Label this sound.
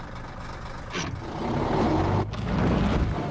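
truck engine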